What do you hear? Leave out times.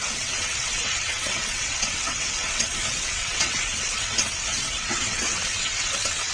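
Potatoes, snake gourd and slit green chillies sizzling in hot oil in a pan as they are stirred, with the spatula clicking against the pan now and then.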